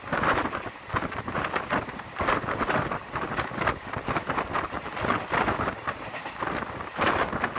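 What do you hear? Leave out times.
Indian Railways express passenger coach running at speed, heard at an open window: a steady rumble of wheels on rail with irregular clatter, and wind rushing in at the window.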